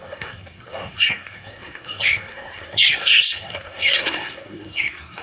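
Budgerigars chirping in short, scattered high calls, with a loud cluster of chirps a little over halfway through.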